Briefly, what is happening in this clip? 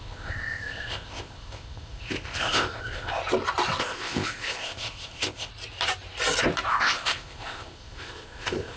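Thick cardstock pages of a coloring book being turned.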